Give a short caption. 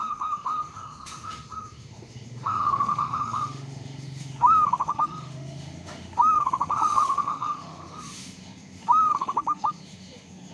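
Zebra dove (perkutut) cooing.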